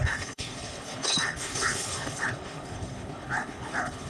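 A single sharp metallic clink with a brief high ring about a second in, like a steel part or tool striking metal, over faint scattered background sounds.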